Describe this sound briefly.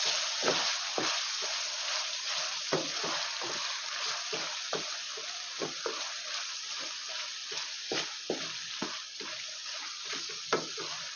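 Meat and tomatoes sizzling as they fry in rendered animal fat in a wok, while a wooden spatula stirs and scrapes against the pan in quick, irregular strokes. The sizzle slowly dies down.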